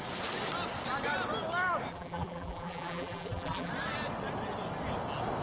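Distant shouts and calls from players and spectators across the field, the loudest about one and a half seconds in, over outdoor background noise with brief rushes of wind on the microphone.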